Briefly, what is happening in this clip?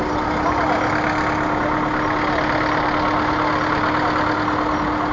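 Road traffic passing.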